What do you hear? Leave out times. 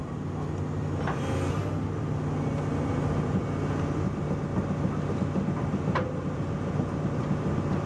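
2004 Link-Belt 330 LX long-reach excavator's diesel engine running steadily, with a few sharp clanks and squeaks from its steel crawler tracks as the machine moves.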